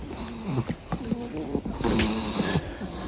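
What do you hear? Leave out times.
Long-coat Chihuahua just woken from sleep, making cute squeaky nasal 'kupi' sounds through its nose: a series of short, high squeaks that rise and fall in pitch, with short pauses between them.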